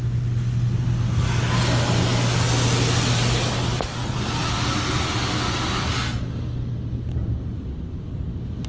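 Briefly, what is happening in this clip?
Automatic car-wash machinery (Mark VII ChoiceWash XT, formerly a PDQ LW4000) heard from inside the car: a steady low hum throughout.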